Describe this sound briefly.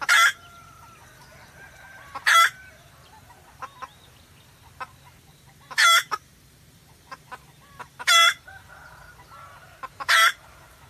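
Red junglefowl hen cackling to call the rooster.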